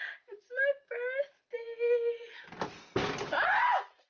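A woman's high-pitched excited voice, squealing and laughing, then a thump about three seconds in, followed by a loud scream near the end, the loudest part.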